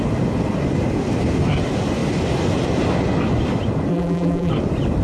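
Surf breaking and washing around the wading angler: a steady heavy rush of water, with a few short faint sharper sounds on top.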